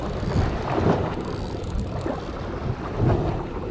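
Wind buffeting the microphone in gusts over choppy water lapping at a small boat's hull.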